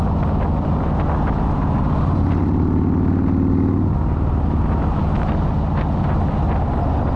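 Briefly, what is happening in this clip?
Harley-Davidson motorcycle engine running steadily.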